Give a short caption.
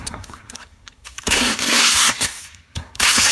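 Clear packing tape being pulled off the roll and laid over the seams of a cardboard box.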